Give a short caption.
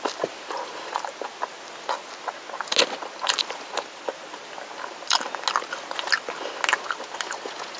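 Close-up chewing and biting into a fast-food double burger: soft, scattered crunching and mouth sounds.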